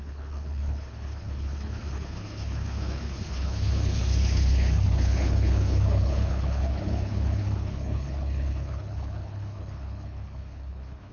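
A motor vehicle passing close by: a low rumble that builds, is loudest about halfway through with a falling whoosh as it goes past, then fades away.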